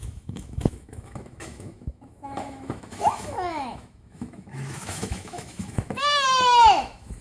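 Tissue paper and cardboard crinkling and rustling as a toddler digs into a shipping box, broken by a child's high-pitched vocal sounds: a short one midway and a louder falling squeal near the end.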